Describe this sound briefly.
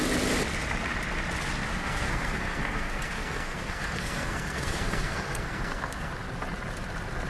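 Motor vehicle running steadily.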